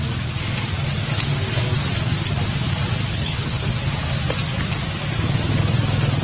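An engine running steadily with a low, pulsing hum, getting louder about five and a half seconds in, over an even faint hiss.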